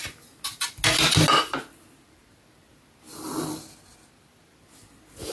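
Drawing instruments being handled on a drawing board: a quick clatter of knocks and clicks about half a second in as a plastic set square is set down against a wooden T-square, then a short rub on the paper from the pencil and set square a couple of seconds later.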